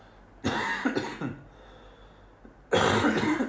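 A man coughing twice, with a harsh cough about half a second in and another about two and a half seconds in.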